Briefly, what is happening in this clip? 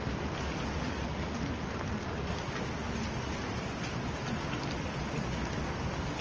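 Light rain falling steadily, an even patter.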